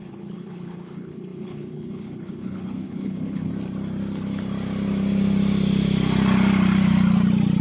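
A motorcycle engine running steadily, growing louder as it approaches, with a rush of noise near the end as it comes close.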